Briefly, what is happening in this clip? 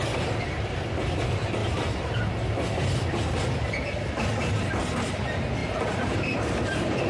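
Freight train of covered vans and tank wagons rolling past close by, its steel wheels clattering over the rail joints in a steady, continuous rumble.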